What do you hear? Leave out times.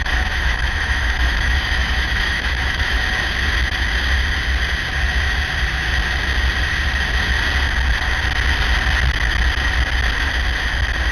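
Onboard sound of a KTM 950 motorcycle riding at speed: steady, heavy wind rumble on the microphone over the running bike, with a steady high-pitched whine.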